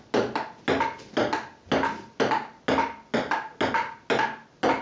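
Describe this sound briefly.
Table tennis ball in a steady rally.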